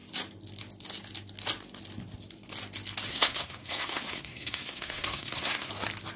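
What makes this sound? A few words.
plastic wrapper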